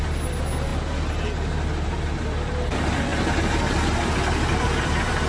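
Diesel engine of a Volvo articulated dump truck running under load as the truck pushes through deep mud, a steady low drone. The sound changes abruptly and grows louder about two and a half seconds in.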